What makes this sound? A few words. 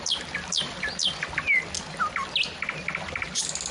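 tractor engine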